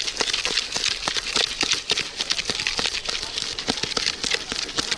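Metal spoon rapidly clattering and scraping in a plastic bowl while tossing puffed rice for jhal muri, with quick irregular clicks over the rustle of the rice.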